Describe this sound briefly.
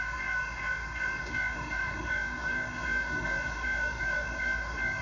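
Railroad crossing bell ringing steadily and evenly.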